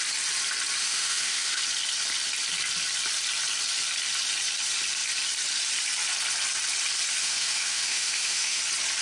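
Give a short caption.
Marinated chicken pieces sizzling in hot oil in a frying pan.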